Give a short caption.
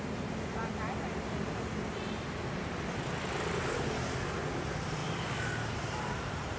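Steady road traffic noise from a busy city street, mostly motorbikes passing close by, with faint voices underneath.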